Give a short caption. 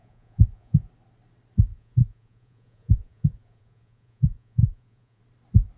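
Human heartbeat.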